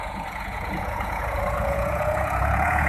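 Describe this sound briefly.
Massey Ferguson 260 tractor's three-cylinder diesel engine working under heavy load as it pulls away with a fully loaded sand trolley.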